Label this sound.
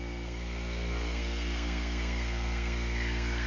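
hum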